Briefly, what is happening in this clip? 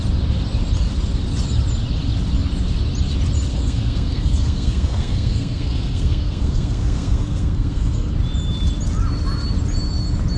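Small songbirds calling faintly over a steady low rumble of background noise: scattered short high chirps.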